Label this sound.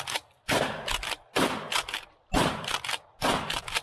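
shotgun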